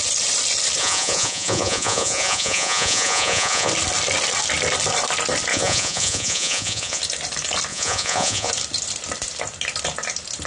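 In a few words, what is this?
frying food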